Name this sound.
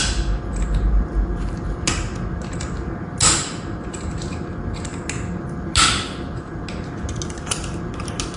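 plastic parts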